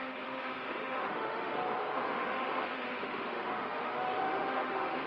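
FPV drone's electric motors and propellers buzzing in flight, heard from its on-board camera: a steady whine over rushing noise, its pitch wavering up and down with the throttle.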